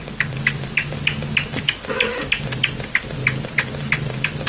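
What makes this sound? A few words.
kitten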